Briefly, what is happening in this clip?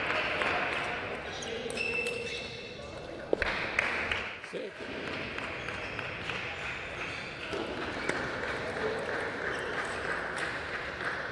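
Table tennis ball clicking off the bats and the table during rallies, over a steady hiss of hall noise.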